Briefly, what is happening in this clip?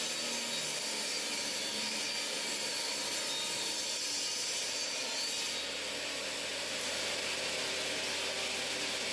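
Stanley benchtop table saw running at full speed.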